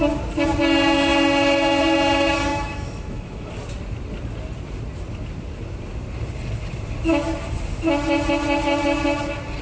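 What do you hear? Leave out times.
A WDM3A diesel locomotive's horn sounding over the steady noise of the train running, heard from an open coach door.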